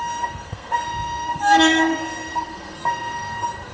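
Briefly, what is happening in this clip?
Indian Railways express train led by an electric locomotive.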